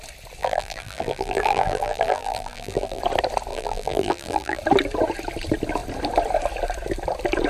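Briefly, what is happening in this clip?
Underwater sound picked up by a submerged camera: a shifting wash of moving water with scattered clicks and knocks.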